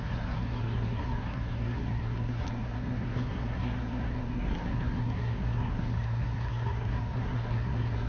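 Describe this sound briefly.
Heavy truck engine idling steadily with a low, even hum.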